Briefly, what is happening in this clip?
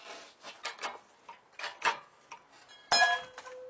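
Irregular metal clinks and knocks: hoist chains and the hanging engine's metal parts knocking together as the engine is shifted off its mounts.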